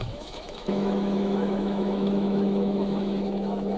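A brief knock at the start, then a steady low hum that begins about a second in and holds one pitch. It is the audio of a TV news clip starting to play, heard through computer speakers.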